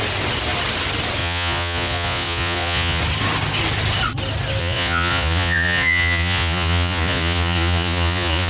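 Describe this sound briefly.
Field insects trilling steadily at a high pitch, over a low steady hum, with short bird chirps breaking in a few times.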